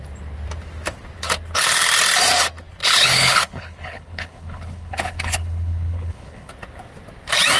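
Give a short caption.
Cordless power tool spinning a 15 mm socket in short bursts, about nine in all, with the motor's pitch rising in each, as it backs out the bolts holding the power steering pump bracket to the engine.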